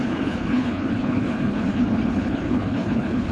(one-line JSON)
{"title": "neue maastrichter - train, dog", "date": "2011-10-03 01:40:00", "description": "cologne, night, freight train passes, dog mourns", "latitude": "50.94", "longitude": "6.93", "altitude": "56", "timezone": "Europe/Berlin"}